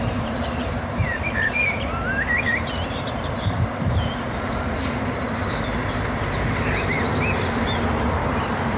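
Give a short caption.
Long freight train rolling along the far riverbank, heard as a distant, even rumble.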